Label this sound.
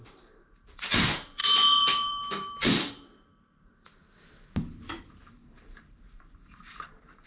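BB gun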